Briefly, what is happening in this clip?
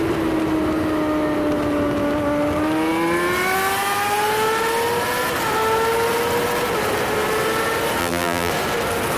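Sport motorcycle's engine heard onboard at track speed, with wind rush.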